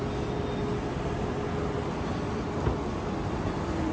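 Steady background rumble of road traffic, with a faint steady hum through most of it and one small tick about three seconds in.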